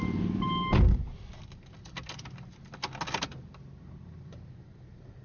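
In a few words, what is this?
car engine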